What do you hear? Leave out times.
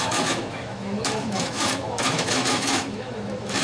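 Metal tongs scraping and clacking against a stainless wire grill rack as they press and shift raw eel fillets, a run of short, irregular scrapes and clicks.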